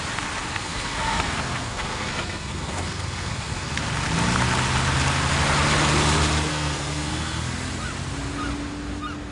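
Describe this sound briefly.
Car engine and traffic noise.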